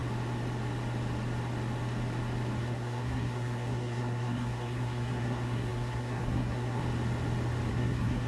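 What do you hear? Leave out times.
A steady low hum with an even hiss behind it and no other events: the background noise of the open narration microphone.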